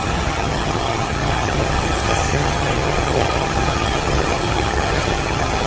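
Container wagons of a long freight train rolling past, with a steady noise of wheels running on the rails.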